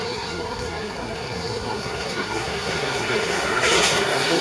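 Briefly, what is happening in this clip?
Budapest M4 metro train (Alstom Metropolis) accelerating, its electric traction motors giving a whine that rises steadily in pitch over the rumble of the wheels.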